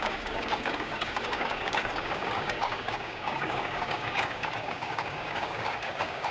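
Horse-drawn carriage on the move: hooves clopping and wheels rattling in a dense, continuous run of clicks and knocks.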